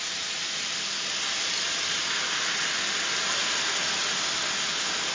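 Stir-fried beef and blanched broccoli sizzling in hot oil in a stir-fry pan, a steady hiss that grows a little louder about one and a half seconds in.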